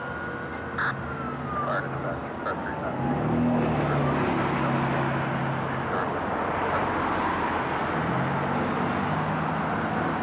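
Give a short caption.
Fire engine responding with a Q mechanical siren wailing and air horns blasting again and again. The siren's pitch rises and falls in long glides.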